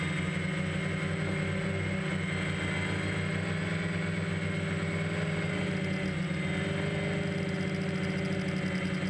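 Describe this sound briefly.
DJI Phantom quadcopter's motors and propellers buzzing steadily in flight, picked up by the camera mounted on the drone: several steady tones that waver slightly in pitch over a rushing hiss.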